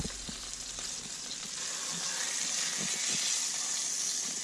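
Olive oil sizzling in a frying pan as pan-seared fish steaks are lifted out with a spatula; the sizzle swells a little in the middle.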